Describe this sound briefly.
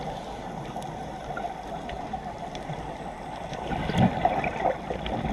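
Underwater sound of a scuba diver breathing through a regulator.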